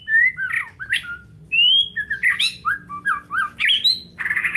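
White-rumped shama (murai batu) singing: a quick run of varied whistled notes sliding up and down, with a harsh rasping note near the end.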